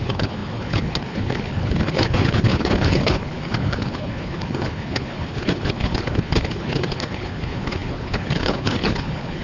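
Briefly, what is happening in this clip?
Small wooden jigsaw pieces clicking and rustling as hands sift and spread them over a table.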